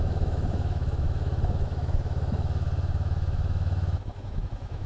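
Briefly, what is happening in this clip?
Honda CB500X parallel-twin engine running steadily while the motorcycle rolls slowly along a dirt road, heard from on the bike.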